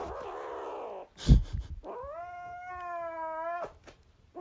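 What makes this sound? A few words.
cat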